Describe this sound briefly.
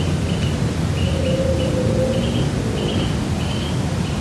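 Small birds calling in winter woods.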